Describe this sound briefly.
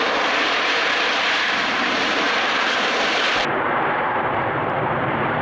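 Antonov An-124-100's Progress D-18T turbofan engines running steadily as the heavy freighter rolls along the runway, a loud even roar.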